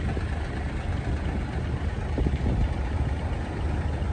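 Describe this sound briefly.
Heavy diesel truck engines running at low speed as large decorated trucks move off and pass close by.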